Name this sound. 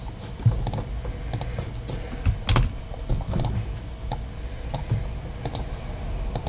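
computer mouse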